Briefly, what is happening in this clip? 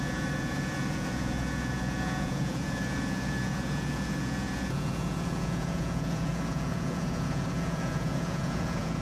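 Small Kubota tractor's engine running steadily under load, driving a front-mounted snowblower that is throwing snow, heard from inside the cab.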